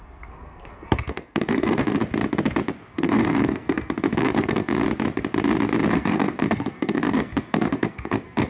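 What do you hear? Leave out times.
Daylight fireworks barrage: salutes and shells going off in a dense, nonstop stream of loud bangs, so rapid that they merge together.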